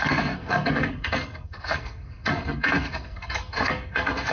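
Threaded M26x1.5 plug being turned by hand into freshly tapped threads in a magnesium valve cover: a run of short gritty scrapes, about three a second and uneven, as the threads rub. The owner thinks there is some gunk in the threads.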